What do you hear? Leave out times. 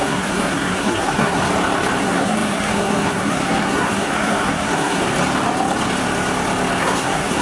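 Large conveyor-fed wood chipper running steadily, a constant machine drone with a steady pitch, as logs ride the conveyor into its feed throat.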